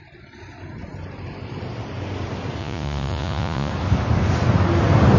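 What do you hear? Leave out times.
A road vehicle approaching, its steady noise growing louder all the way through.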